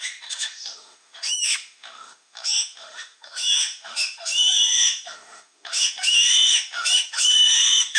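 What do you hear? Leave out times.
A piglet of about two months squealing loudly over and over in distress as it is carried by its hind legs.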